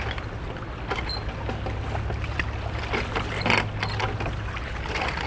Brückenstraße, Berlin, Germany - Damm floating Mechanism - Spree - Damm floating Mechanism - Spree - Berlin
Little damm with a floating metal mechanism on the Spree river bank. Recorded with a AT BP4025 (stereo XY) into a SD mixpre6. You can here boats, water sounds, the railway station and trains on the other bank of the spree, people.